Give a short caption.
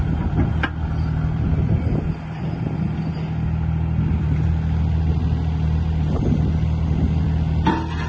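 YFE20 mini excavator's engine running steadily while the arm is worked, with a few sharp metallic clanks.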